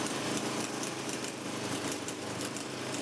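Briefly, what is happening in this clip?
A motorcycle engine running steadily, driving the blade of a homemade band sawmill through a log.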